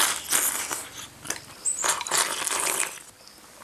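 A person eating soup-soaked rice straight from the bowl's rim, shoveling it in with chopsticks: several short bursts of slurping, with chopsticks scraping and clicking against the porcelain bowl.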